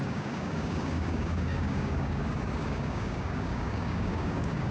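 Steady rain falling, with wind gusting and rumbling on the microphone.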